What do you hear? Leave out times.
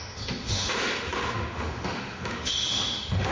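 Squash rally.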